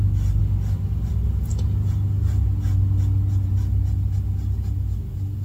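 Small paintbrush dabbing and scratching on watercolour paper in a quick run of light taps, about three or four a second, over a steady low hum.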